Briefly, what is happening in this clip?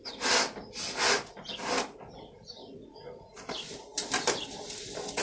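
Insulated electrical wires being pulled by hand through metal conduit.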